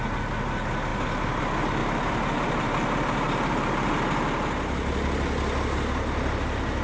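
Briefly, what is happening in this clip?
Heavy diesel truck engine, the Cummins of a Volvo VHD roll-off truck, running steadily.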